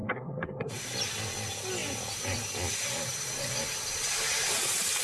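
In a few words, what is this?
hippo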